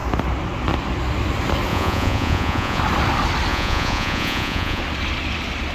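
City street ambience: a steady hiss of traffic, swelling slightly about three seconds in, with wind rumbling on the phone's microphone.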